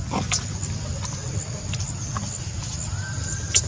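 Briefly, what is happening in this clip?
Dry leaf litter rustling and crackling as a baby monkey forages.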